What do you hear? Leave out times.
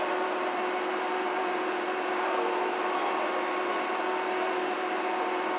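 Steady rushing noise with a constant hum in it, unchanging throughout.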